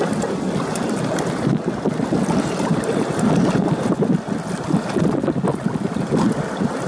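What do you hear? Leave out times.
Wind buffeting the microphone in irregular gusts, a rumbling noise with a few brief knocks.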